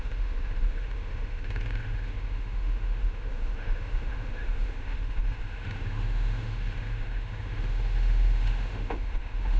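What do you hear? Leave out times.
Yamaha ATV engine running as the quad rides over a rough, rocky dirt trail: a continuous low engine rumble with a steady hum, its loudness rising and falling unevenly with the throttle and the bumps.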